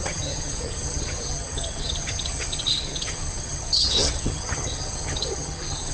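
Crickets chirping steadily: a high, even trill, with another pulsing about one and a half times a second. A faint low hum lies underneath, and a brief louder chirp comes about four seconds in.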